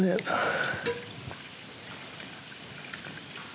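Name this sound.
pouring liquid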